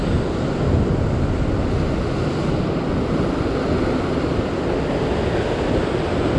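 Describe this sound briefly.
Rough surf breaking and washing over a rocky shoreline.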